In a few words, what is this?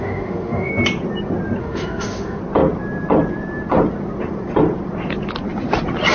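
knocking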